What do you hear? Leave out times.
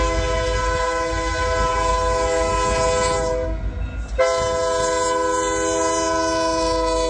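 A Canadian National freight diesel locomotive's multi-chime air horn blows repeated long blasts at a grade crossing, with the low rumble of the train in between.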